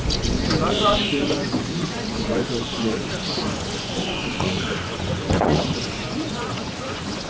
Groß Neuendorf, Oder, Anleger / quay
little tourist ferry arrives, man invites people for a 1h trip, 5 euro per person, dogs free.